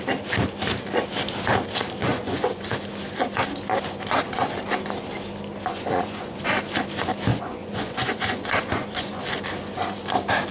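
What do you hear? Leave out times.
Chef's knife chopping red onion on a wooden cutting board: a long run of irregular sharp knocks.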